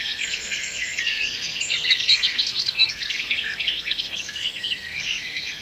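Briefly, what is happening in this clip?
Dense chorus of many small birds chirping and chattering continuously, with rapid overlapping high calls.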